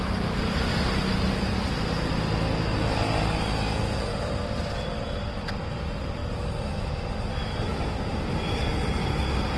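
Steady roadside traffic noise: a continuous rumble and hiss of vehicles passing on the road.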